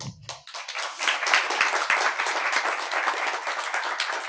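Audience applauding. The clapping swells about a second in and then slowly tapers off.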